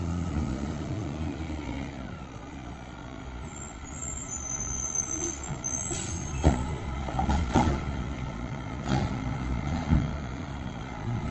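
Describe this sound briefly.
Peterbilt 520 garbage truck with a Bridgeport Ranger automated side-loader pulling up.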